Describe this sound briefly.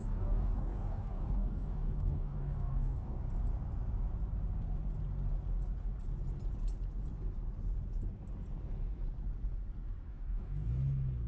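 Chevrolet Camaro engine heard from inside the cabin while driving through town.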